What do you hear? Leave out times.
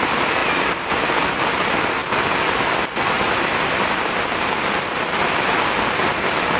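Heavy rain pouring steadily onto flooded ground, an even hiss with no let-up.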